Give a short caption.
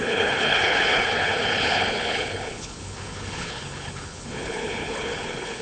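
A woman's slow, audible breathing.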